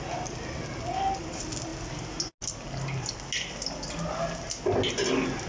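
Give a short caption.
Battered green chillies deep-frying in hot oil in a wok.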